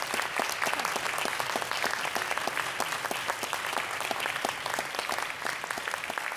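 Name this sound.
applause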